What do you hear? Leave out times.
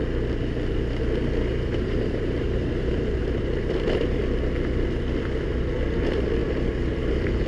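Honda scooter's small engine running steadily while riding, with now and then a faint knock.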